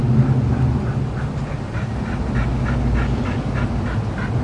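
A dog panting quickly, about three breaths a second, over a steady low hum.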